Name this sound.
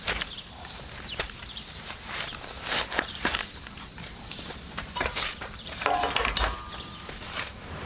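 digging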